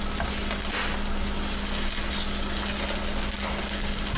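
Cooking in a frying pan: a light sizzle with scattered small clicks of a utensil, and a louder knock near the end.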